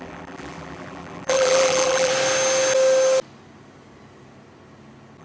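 Electric clippers shaving fur, a steady motor buzz with a sustained hum. It comes in loud about a second in and cuts off suddenly about two seconds later.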